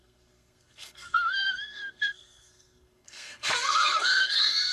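A man's high, wavering whine, a wordless voiced cry whose pitch wobbles. A short one comes about a second in, then a louder, longer one from about three and a half seconds in that climbs in pitch.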